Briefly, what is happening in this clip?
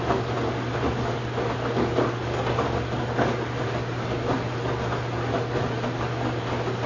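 Washing machine running: a steady low hum from the motor and turning drum, with an irregular swishing noise layered over it.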